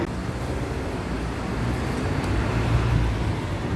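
Road traffic noise, a steady rumble of passing vehicles that swells about three seconds in.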